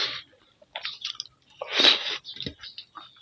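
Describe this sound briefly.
A person eating pakhala, water-soaked rice, with the hand.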